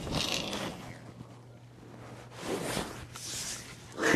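Rustling and scraping handling noise in three short bursts: one at the start, one about two and a half seconds in, and the loudest near the end. A faint steady low hum runs under them.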